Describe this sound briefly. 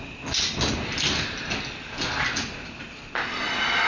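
Air being blown by mouth through a tube into a condom to inflate it.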